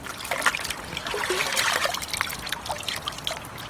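A camp bowl being swished and rinsed by hand in shallow lake water: small splashes and trickling with light clicks, stopping abruptly just before the end.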